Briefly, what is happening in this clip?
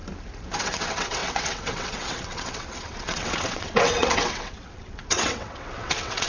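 Plastic bag crinkling as vegetables are tipped from it into a steel saucepan, the pieces rattling into the pot, with a few sharp knocks of kitchenware.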